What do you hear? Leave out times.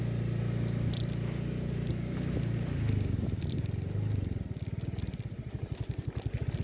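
Small motorcycle engine running while riding a rutted, muddy dirt road.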